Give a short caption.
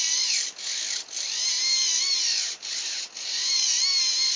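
Small hobby servo, converted for continuous rotation, whirring as its little motor and gearbox turn the output horn, driven from a servo tester.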